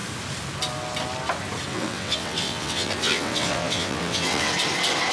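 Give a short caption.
A metal spatula scraping and clicking against a wok as a crisp yellow pancake is folded and lifted out, over a steady background of street noise.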